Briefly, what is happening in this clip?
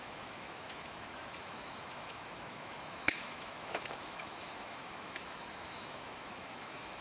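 Steel fence wire being wrapped and tied off by hand on a metal wire strainer.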